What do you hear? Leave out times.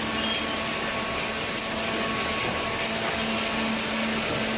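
Automatic cardboard baler and its inclined feed conveyor running: a steady mechanical hum with a constant droning tone and an even, noisy wash of machinery.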